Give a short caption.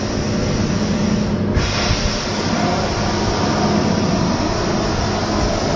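Plasma cutter cutting through the steel of a car's rear quarter panel: a steady hiss of arc and air over a low hum. The hiss comes and goes in stretches and breaks off abruptly a few times.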